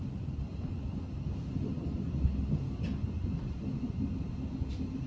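Interior running noise of a Class 700 Desiro City electric train in the tunnel: a steady low rumble of wheels on track with a faint steady high whine, and a couple of short clicks about two and a half and four and a half seconds in.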